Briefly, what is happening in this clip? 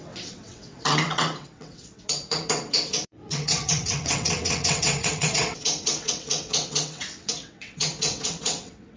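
A kitchen knife slicing red onion, the blade tapping against a bare hard countertop in quick runs of strokes with short pauses between.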